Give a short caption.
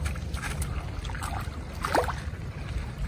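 Small waves lapping and trickling over seaweed-covered rocks.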